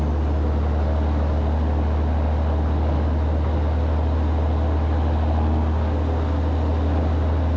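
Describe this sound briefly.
Peterbilt 362 cabover's Caterpillar diesel engine running at a steady cruise, a loud low drone.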